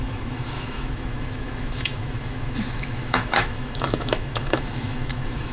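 A few small, sharp clicks and taps of makeup items being handled, the loudest pair about three seconds in, over a steady low hum.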